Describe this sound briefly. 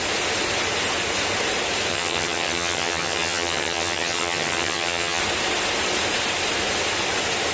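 Heavy rain falling steadily, an even hiss that does not change.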